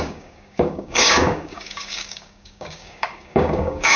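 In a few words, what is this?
hand plane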